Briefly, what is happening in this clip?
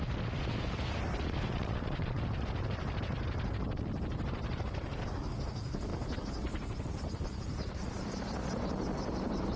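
Open-cockpit gyroplane landing.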